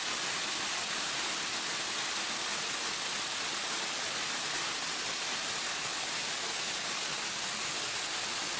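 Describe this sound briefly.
Small waterfall pouring down a rock face and splashing onto the rocks below: a steady, unbroken rush of water with a hissing top.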